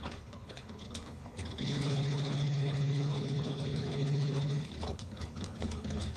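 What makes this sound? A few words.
machine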